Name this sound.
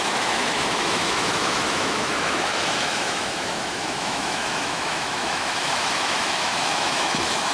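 ocean surf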